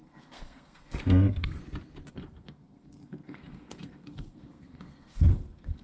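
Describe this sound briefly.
Small metal carburetor parts and hand tools handled on a wooden workbench.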